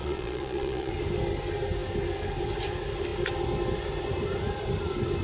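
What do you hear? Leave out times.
Ship engines and machinery running: a steady low rumble under a constant droning hum.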